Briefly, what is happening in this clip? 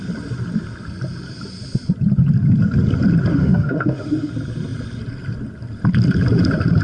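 Scuba regulator breathing heard underwater.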